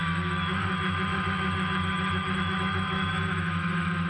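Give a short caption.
Camera drone's motors and propellers whining steadily, heard through the drone's own microphone.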